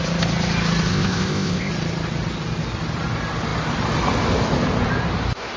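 Road traffic: a motor vehicle running close by, a dense noise with a steady low engine hum. It cuts off suddenly near the end, leaving a quieter background.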